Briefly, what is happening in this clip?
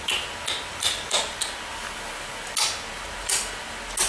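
ASMR mouth sounds close to the microphone.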